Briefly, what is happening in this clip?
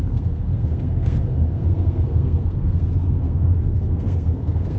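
Steady low rumble of a car driving, heard from inside the cabin: engine and tyre road noise.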